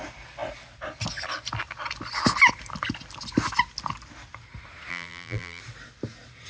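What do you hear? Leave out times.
Dog panting in a quick, even rhythm.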